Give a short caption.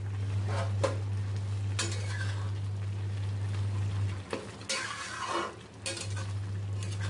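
Metal on metal in a steel kadhai: the steel lid clinks as it is handled with tongs, and a spatula scrapes and taps while stirring tomato masala.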